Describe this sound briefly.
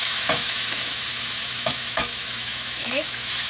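Mushrooms, onion and greens sizzling in a stainless steel frying pan while a wooden spatula stirs them, knocking and scraping against the pan in short clicks.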